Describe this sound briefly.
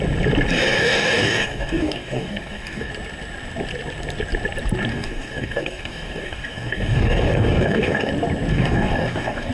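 Scuba diver breathing through a regulator underwater.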